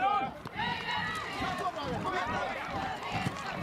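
Young football players and spectators shouting and calling over one another, several voices at once, many of them children's.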